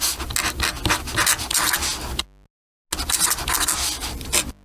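Fountain pen nib scratching across paper in quick strokes as a cursive signature is written, in two runs with a short break about two seconds in.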